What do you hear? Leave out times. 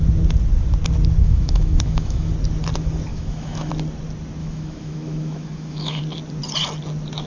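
A splash as a released bass drops back into the water.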